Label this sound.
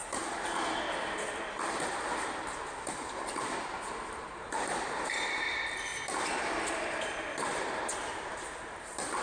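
tennis racquet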